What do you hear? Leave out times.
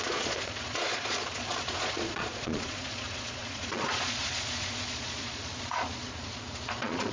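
Pork, onion and noodles sizzling in a frying pan while being stir-fried with chopsticks.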